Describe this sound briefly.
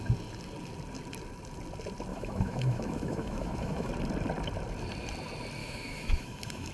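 Scuba diver's regulator breathing heard underwater through the camera housing: slow recurring inhale hisses and bubbling exhales.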